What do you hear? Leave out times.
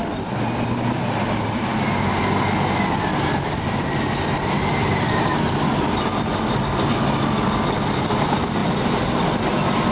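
Caterpillar D10N crawler dozer pushing a Caterpillar 631E wheel tractor-scraper: heavy diesel engines running steadily under load, with the dozer's steel tracks clanking and squealing.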